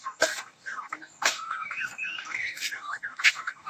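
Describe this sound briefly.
Domestic turkey toms gobbling again and again, several birds calling over one another in quick warbling rattles.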